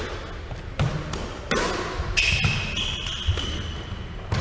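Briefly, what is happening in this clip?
Squash rally: the rubber ball smacking off rackets.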